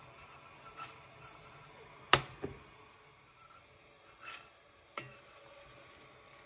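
Light clinks and knocks of cookware on a glass-topped induction hob, a few scattered through, with one sharp knock about two seconds in (the loudest) and a smaller one just after it. A faint low hum runs underneath.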